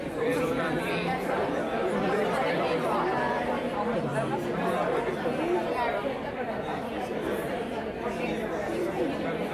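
Many people talking at once in a large room, several conversations overlapping into a steady chatter with no single voice standing out.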